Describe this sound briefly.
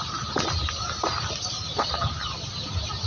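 Outdoor rural ambience with faint distant chickens and a steady high hiss.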